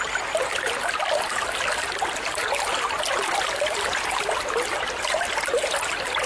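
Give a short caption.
Water trickling and splashing steadily into a koi pond from a small spout at its edge: an even, unbroken patter of many small splashes, light and without any deep rumble.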